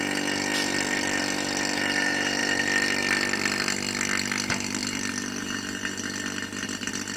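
Electric rotary-vane vacuum pump running steadily, drawing a vacuum on a canister of suspension oil to boil the trapped air out of it before the shock is filled. Its sound eases off gradually over the last few seconds.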